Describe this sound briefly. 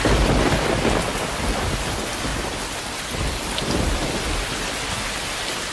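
Thunderstorm: steady heavy rain.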